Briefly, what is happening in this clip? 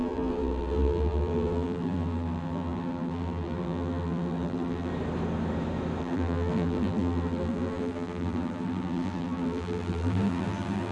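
Caterpillar 160M motor grader's diesel engine running steadily with a thin steady whine over it.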